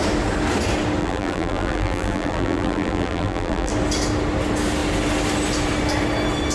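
Cabin noise of an SMRT C830C metro train: a steady low rumble, a sharp thud about half a second in, then a steady hum.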